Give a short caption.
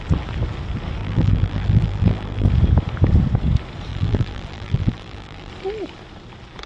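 Wind buffeting the microphone of a bike-mounted camera on a road bike ridden through heavy rain, over a steady hiss of tyres on wet road.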